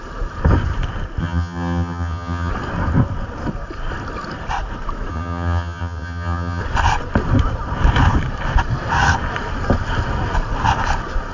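Moving river water rushing around a kayak, with rumbling wind buffeting on the microphone and several short splashes in the second half.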